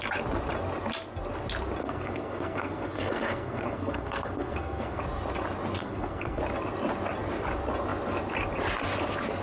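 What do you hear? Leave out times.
Close-miked chewing of a mouthful of spicy meatball soup: wet mouth clicks and smacks, with scattered crunches.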